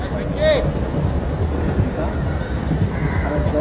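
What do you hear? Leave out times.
Cricket ground crowd ambience.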